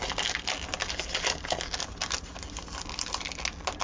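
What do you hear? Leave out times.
A trading card pack's wrapper being torn open and crinkled by hand.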